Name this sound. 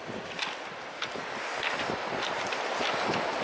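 footsteps on pebbles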